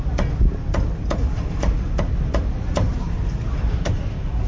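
Cleaver chopping stewed duck on a thick round wooden chopping block: about nine sharp chops, roughly two a second, with a short pause after about three seconds. A steady low rumble runs underneath.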